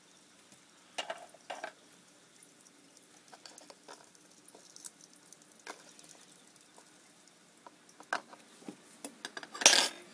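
Scattered light clicks and clinks of feeding tweezers and a plastic enclosure being handled, with a pair of clicks about a second in and a louder clatter near the end.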